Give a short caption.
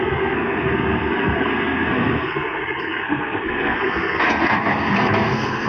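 John Deere 595D wheeled excavator working: its diesel engine runs steadily as the machine swings and digs.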